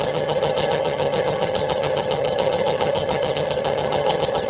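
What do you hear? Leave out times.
Outrigger fishing boat's engine running steadily at an even speed, with a fast, regular chug.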